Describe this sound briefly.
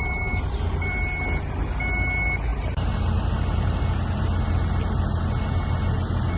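Heavy diesel engines of dump trucks and a bulldozer running in a steady low rumble.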